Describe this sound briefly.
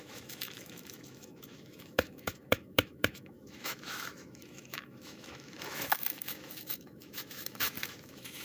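Hands crumbling lumps of dry clay dirt, with powder sifting through the fingers.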